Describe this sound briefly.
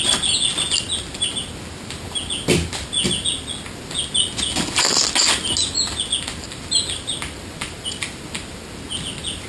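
Barred Rock and Ameraucana chicks peeping: soft, short, high peeps scattered through, with a few brief louder rustles.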